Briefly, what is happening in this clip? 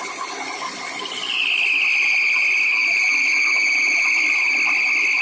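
Belt-driven grinding mill on a chaff cutter, run by an electric motor, grinding material to a fine powder with a steady running noise.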